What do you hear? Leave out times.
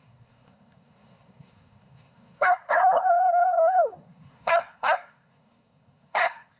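Small white dog barking over its tennis ball.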